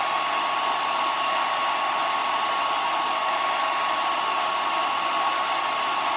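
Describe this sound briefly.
Handheld hair dryer switched on and running steadily: an even rush of blown air with a steady whine from its motor.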